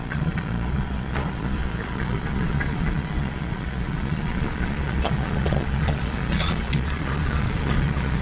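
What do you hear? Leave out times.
Low, steady rumble of a long mixed-freight train rolling past a grade crossing, heard from inside a car, with a few short clicks.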